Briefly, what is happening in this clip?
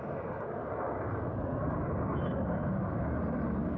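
F-16 fighter jet flying past, its jet engine noise a broad rushing rumble.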